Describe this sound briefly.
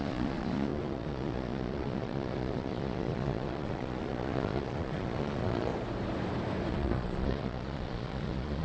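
Steady rush of surf and wind with the drone of outboard motors on fast-running center-console boats.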